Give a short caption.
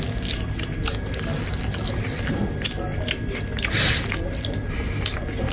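Close-up chewing and biting of an omelette burger, with many small wet mouth clicks.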